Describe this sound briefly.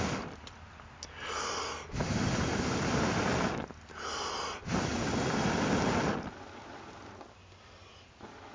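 A person blowing hard on glowing coals to bring them to flame: three long, loud blows, each after a quick sharp inhale.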